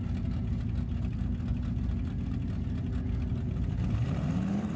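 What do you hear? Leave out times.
Drag-racing cars, a red Ford Mustang and a T-bucket hot rod, revving their engines through burnouts at the starting line.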